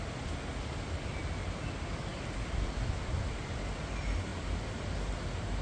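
Steady hiss of rain falling in a thunderstorm, with a low rumble underneath.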